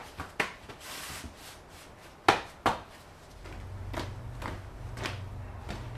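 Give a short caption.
Interlocking floor mat tiles being laid and pressed together on a concrete floor: soft, irregular taps and knocks at uneven intervals.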